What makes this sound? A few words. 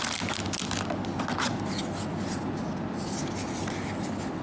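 plastic wrap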